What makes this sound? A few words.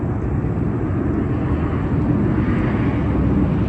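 traffic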